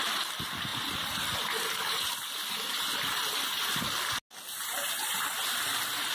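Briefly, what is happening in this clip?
Heavy wind-driven rain pouring down steadily, with water running off the roof edge and splashing onto the paving.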